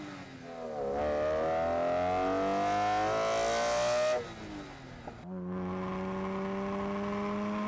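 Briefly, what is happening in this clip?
BMW E46 M3's S54 naturally aspirated inline-six.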